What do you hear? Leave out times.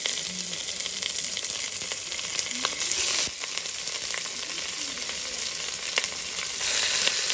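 Raw chicken pieces going into hot oil with browned ginger and onion in a stainless steel pot.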